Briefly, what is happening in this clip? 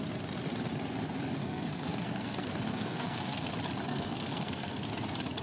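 Harley-Davidson V-twin motorcycles riding slowly past one after another in a continuous procession, their engines running steadily.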